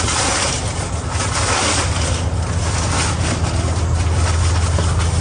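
A steady low mechanical hum that grows a little louder after the middle, with brief rustling noises about half a second and one and a half seconds in.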